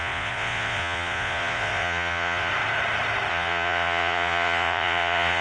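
Challenger MT775E rubber-tracked tractor working under load, pulling a disc harrow through the soil: steady diesel engine running with a few whining tones over it, growing slightly louder near the end.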